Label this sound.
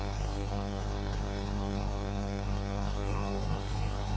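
mains hum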